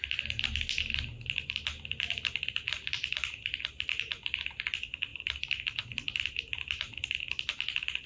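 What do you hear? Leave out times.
Typing on a Monsgeek M1 aluminium mechanical keyboard fitted with lubed Gateron Milky Yellow Pro linear switches, modded stabilizers and CRP Cyrillic R3 keycaps.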